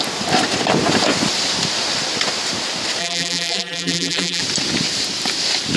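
Plastic wheel arch liner of a Renault Clio 2 being handled and pushed into place: scattered light clicks and knocks, the sharpest about a second in and twice around four seconds in, over a faint steady hiss.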